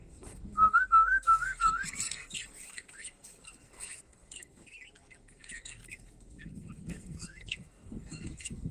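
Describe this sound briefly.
A person's warbling, trilling whistle, sounded in five short bird-like bursts, with budgerigars chirping and chattering throughout.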